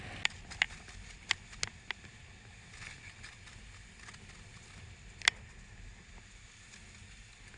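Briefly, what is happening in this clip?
Snowkite ride across a snowy frozen lake: runners sliding over the snow, with wind on the camera microphone.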